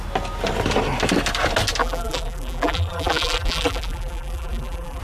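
Painted signs knocking and scraping against each other and the truck's interior as they are pushed into the back seat, with a cluster of knocks about three seconds in, over a steady low hum.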